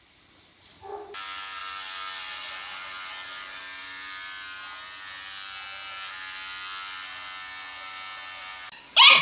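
Electric pet hair clippers buzzing steadily as they shave the fur on an anaesthetised puppy's ear before ear cropping. Near the end comes a short, loud puppy yelp.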